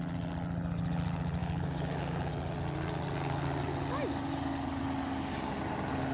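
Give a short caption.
Small tour helicopter lifting off and flying away: a steady rotor and engine drone with several low tones.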